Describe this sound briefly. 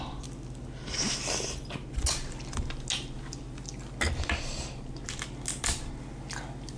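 Close-miked eating sounds: crab leg shells cracking and snapping in the hands as the meat is pulled out, with chewing in between. The cracks come singly and irregularly.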